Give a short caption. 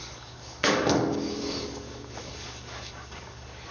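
Cordless power driver running in short bursts as it backs the screws out of a UTV's plastic clutch cover, with clicks and rattles of the screws and cover being handled.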